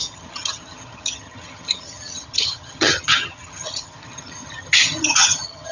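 Metal spoon scraping and clinking on a plate as rice is scooped up, with chewing in between. Short, scattered scrapes, the loudest cluster coming about five seconds in.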